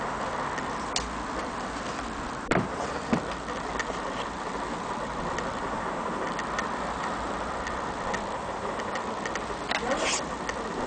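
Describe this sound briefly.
A handful of sharp, irregular clicks and knocks from an antique Willcox & Gibbs sewing machine and its wooden base being handled and tipped over.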